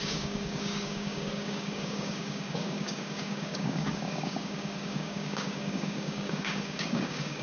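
A steady low hum with a few faint clicks and taps over it, and one sharper click near the end.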